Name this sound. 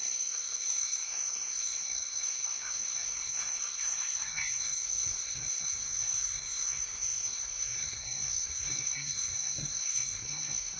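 insects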